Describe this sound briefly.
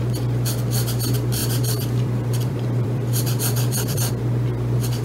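Graphite pencil lightly sketching on drawing paper: several short, soft scratching strokes in separate bursts, over a steady low hum.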